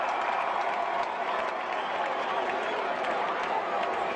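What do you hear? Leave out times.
Stadium crowd cheering and whooping.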